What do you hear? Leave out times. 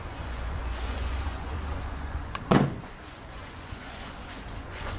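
Knocks of earthenware sauce pots being set down on a stainless steel counter.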